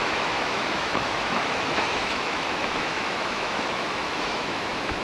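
Steady rushing of a waterfall and the river below it, an even roar of falling water.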